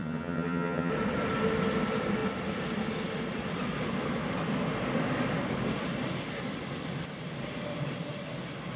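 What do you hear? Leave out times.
Freight train of tank-container and swap-body wagons rolling past on a curve: steady wheel and rail noise.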